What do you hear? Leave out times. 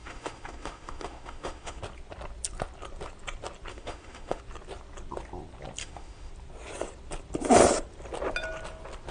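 Close-up wet chewing and lip-smacking of cold agar-jelly noodles in chilled broth.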